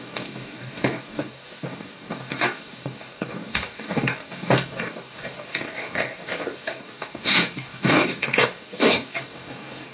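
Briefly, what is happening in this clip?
Light scattered metal clicks and taps of an Allen key and screws being worked into an aluminium bracket.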